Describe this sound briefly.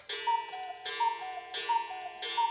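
August Schwer mechanical cuckoo clock: the pendulum ticks faintly.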